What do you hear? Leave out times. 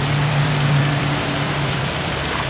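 An SUV towing a travel trailer on a rain-soaked road.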